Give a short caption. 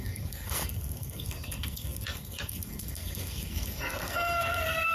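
Scattered light clinks and knocks of metal kebab skewers being handled over a charcoal grill.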